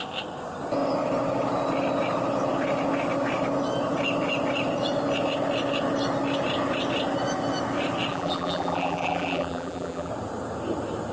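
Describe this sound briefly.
Small birds chirping repeatedly in a reed bed, in short high clusters.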